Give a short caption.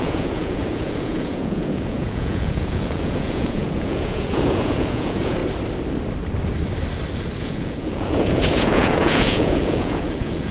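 Wind rushing over a helmet camera's microphone while skiing downhill, mixed with the hiss and scrape of skis on firm, icy groomed snow.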